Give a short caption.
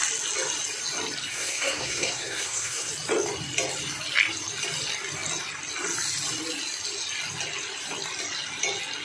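Sliced shallots, ginger and whole spices sizzling steadily in hot fat in a stainless steel pan as the shallots fry toward golden, with a few short scrapes of a plastic spatula against the pan.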